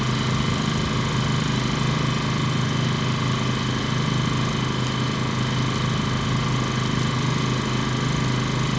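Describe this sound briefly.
An engine idling steadily: a low, even hum with a few thin steady tones above it.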